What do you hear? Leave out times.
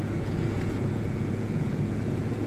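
A road vehicle's engine running steadily under way, with tyre and road noise.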